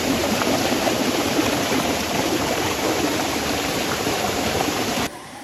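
Shallow rocky stream rushing and splashing over boulders in small cascades, a steady loud rush of water, opening with one brief thump. Near the end it cuts suddenly to a fainter rush of water.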